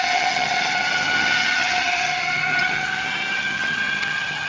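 Radio-controlled Horten flying-wing model's motor whining steadily in flight, dipping a little in pitch and rising again about three seconds in, slowly fading.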